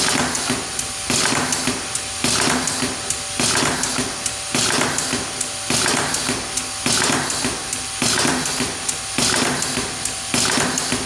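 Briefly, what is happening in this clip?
Two pneumatic cylinders on a Bosch Rexroth trainer cycling nonstop through an A+ B+ B− A− sequence under pilot-operated valves: a clack of a piston or valve switching.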